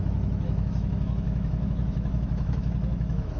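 Quad bike engines idling, a steady low rumble that drops off about three and a half seconds in.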